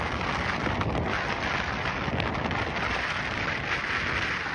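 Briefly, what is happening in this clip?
Wind buffeting a phone microphone outdoors.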